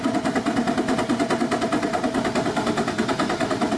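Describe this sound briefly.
Advance steam traction engine working under load on a belted dynamometer, its exhaust chuffing in rapid, even beats that hold steady throughout.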